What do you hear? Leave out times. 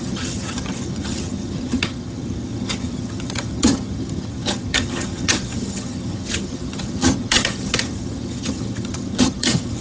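Cloud slime being handled and played with: faint, scattered small clicks and crackles.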